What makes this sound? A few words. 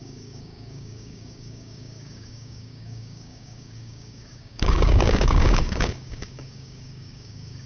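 dove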